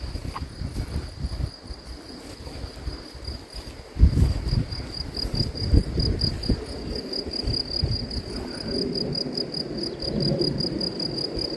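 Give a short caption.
Field crickets chirping steadily in a high, fast-pulsing trill.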